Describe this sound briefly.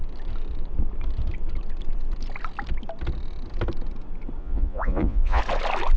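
A small rowing boat on a lake while a trout is played and netted: water splashing and slapping at the hull and oar.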